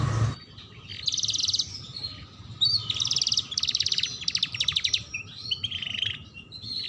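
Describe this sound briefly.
Domestic canary singing: phrases of rapid trilled rolls and chirps, separated by short pauses.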